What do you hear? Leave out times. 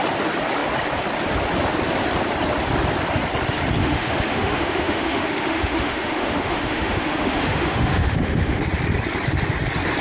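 Steady rush of river rapids.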